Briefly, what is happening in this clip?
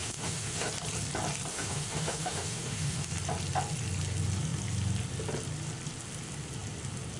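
Chopped onions with mustard seeds, dals and peppercorns sizzling in hot oil in a small pan while being stirred with a spatula.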